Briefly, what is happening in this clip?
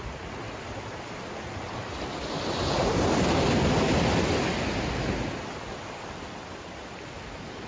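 Small waves washing up onto a sandy beach and over rocks.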